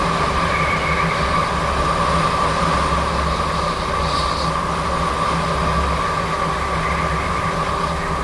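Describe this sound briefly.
Gotway MSP electric unicycle riding at speed.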